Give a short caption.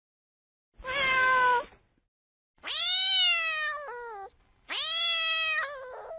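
Domestic cat meowing.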